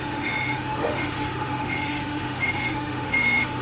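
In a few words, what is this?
reversing alarm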